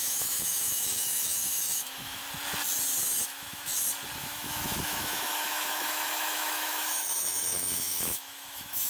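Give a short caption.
Handheld angle grinder cutting a thin perforated metal strip: a steady motor whine under a loud grinding hiss, in several long passes with a couple of short breaks.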